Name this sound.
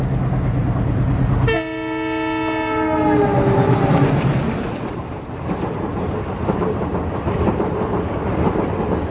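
diesel train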